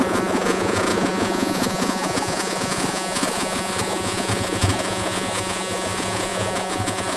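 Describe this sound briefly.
Wood-Mizer LT70 Wide band sawmill running steadily: its engine hums continuously.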